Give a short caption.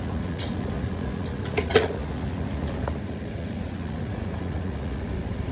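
Broth simmering in a wok, soft liquid bubbling over a steady low hum, with a few sharp clicks and knocks scattered through.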